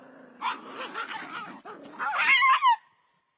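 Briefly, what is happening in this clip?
Small dog yelping and whimpering in a series of short cries.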